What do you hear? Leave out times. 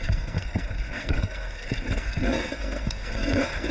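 Dirt bike engine running on a rough, rocky downhill trail, its revs rising and falling, under a constant clatter of knocks as the wheels and suspension hit loose rocks. Tall grass scrapes past the bike in places.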